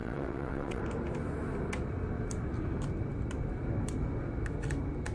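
A dozen or so light, sharp clicks and taps of a screwdriver and hands on a laptop's metal back panel as the cover is fitted and screwed down, over a steady low background rumble.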